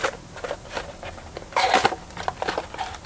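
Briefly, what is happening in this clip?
An empty cardboard trading-card box handled and turned over in the hands.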